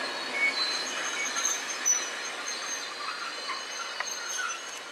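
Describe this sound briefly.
Train of Corail passenger coaches rolling slowly out of the station, growing fainter as it pulls away. Its wheels give thin, high-pitched squeals on and off, with a few sharp clacks from the wheels on the track.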